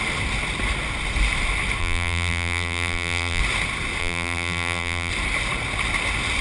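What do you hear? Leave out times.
Steady rush and hiss of water and spray along the hulls of a Hobie 21SE catamaran sailing fast through choppy water, with a few dull low thumps.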